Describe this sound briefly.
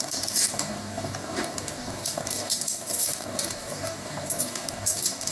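A small kitchen knife nicking and scraping the papery skins off garlic cloves, with scattered light clicks and taps of the blade and cloves on a wooden cutting board, over a faint steady hum.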